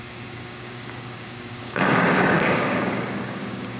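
A single sharp strike from a practice broadsword about two seconds in, echoing in the hall and dying away over about a second and a half.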